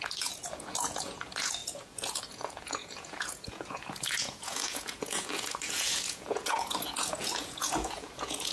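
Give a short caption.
A person chewing raw tuna sashimi with open-mouthed smacking, a dense irregular run of short, soft mouth clicks and squelches.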